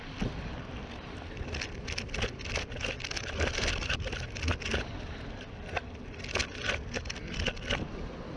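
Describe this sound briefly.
Mountain bike rolling along a dirt trail, with wind buffeting the microphone as a steady low rumble.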